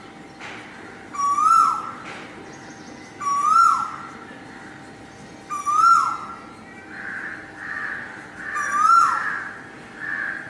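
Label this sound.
koel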